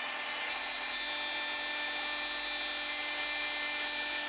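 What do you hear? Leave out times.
Home-built CNC router's spindle running with a steady whine of several fixed tones while its cutter mills the outer contour of a 10 mm compact laminate panel.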